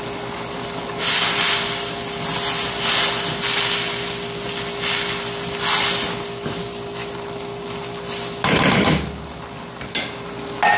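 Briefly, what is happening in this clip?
Spatula stirring and scraping diced chicken and vegetables in a creamy sauce around a stainless steel wok, with sizzling and a steady hum underneath.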